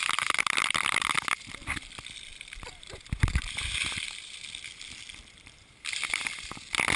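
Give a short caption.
Splash-pad water spraying and splashing onto and around a GoPro camera in its waterproof housing.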